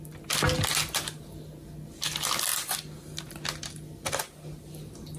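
Hands handling seasoned Cornish hens on a parchment-lined baking tray: a few short bursts of crinkling paper and handling noise, over a low steady hum.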